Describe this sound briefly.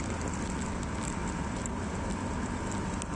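A motorcycle being ridden at a steady road speed: the engine hums steadily under a loud, even rush of wind and road noise.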